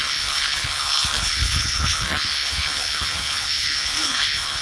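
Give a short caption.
Electric beard trimmer running with a steady buzz as it is drawn through beard hair along the cheek, jaw and neck.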